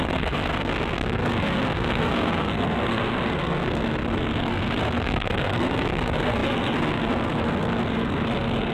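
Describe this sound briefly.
An RC model airplane's motor and propeller heard through the onboard camera's microphone in flight: a loud, steady drone under heavy wind rush, with a low hum that fades and returns from time to time.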